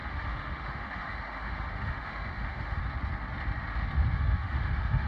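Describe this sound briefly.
The 11-horsepower Honda engine of a commercial-grade 2004 American-brand hydraulic log splitter runs steadily, driving its hydraulic pump.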